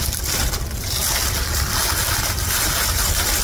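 Clear plastic disposable gloves crinkling and wet, dye-soaked hair squishing as hands work hair dye through it, an uneven rustle that swells and fades.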